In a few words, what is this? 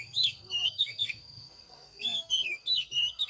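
magpie-robin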